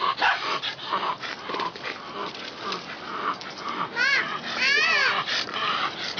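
Dog whining and yipping, with two high wavering cries in the second half among shorter sounds.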